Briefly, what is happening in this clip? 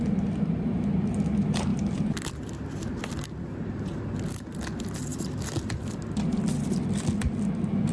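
Packaging crinkling, crackling and scraping as new books are unboxed and unwrapped, with many small clicks.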